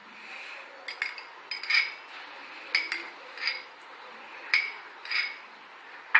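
Steel spoon clinking against a ceramic bowl while marinated chicken strips are stirred, a light clink every half second to second, then two louder clatters near the end.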